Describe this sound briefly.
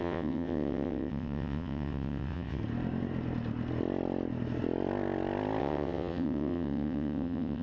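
A Welsh Pit Bike 125cc single-cylinder four-stroke engine running under way. Its pitch rises and falls as the throttle is opened and closed.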